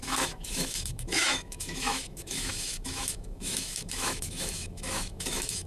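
Metal spatula scraping and stirring dry coriander, fennel and mustard seeds across a non-stick tawa, in repeated irregular strokes, as the spices are dry-roasted without oil.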